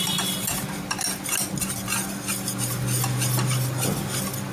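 Wire balloon whisk beating semolina and curd batter in a glass bowl: quick, irregular clicks and taps of the wires against the glass with the wet swish of the batter. A faint steady low hum runs underneath.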